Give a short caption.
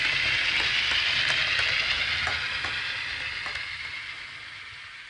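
Model train running past on its track: a steady hiss of wheels on rail with light clicks as they cross rail joints.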